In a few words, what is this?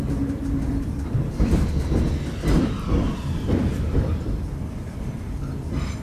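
train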